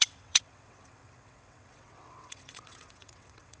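Two sharp strikes of a high-carbon steel striker against flint, about a third of a second apart, striking sparks onto char cloth to start a fire. Near the end, faint crackly rustling of a dry fibre tinder bundle being handled.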